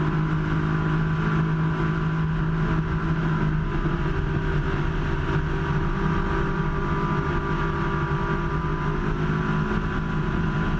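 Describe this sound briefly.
Superclass ski race boat's engine running hard at racing speed, a loud steady drone that shifts slightly in pitch a couple of times, over the rush of wind and water in the open cockpit.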